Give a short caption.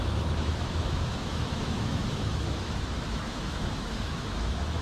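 Steady outdoor background noise: a low rumble that swells and fades, typical of wind on the microphone, over an even hiss.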